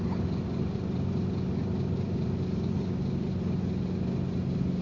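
Scania OmniCity double-decker bus's five-cylinder diesel engine running at a steady drone, heard from inside the passenger saloon as the bus drives along, with road and body noise underneath.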